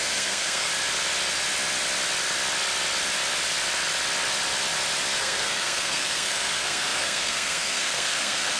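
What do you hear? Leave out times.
Ryobi P238 18V brushless impact driver hammering continuously in reverse, backing a long half-inch lag screw out of a wood log.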